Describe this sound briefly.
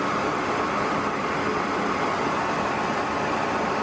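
Bosch Roxx canister vacuum cleaner running steadily at its maximum power setting with the floor nozzle taken off.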